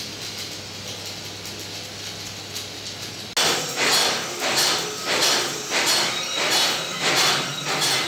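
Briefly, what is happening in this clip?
Steady crackling hiss of an arc-welding arc with a low electrical hum, as the seam of a rolled steel mixer-drum shell is welded.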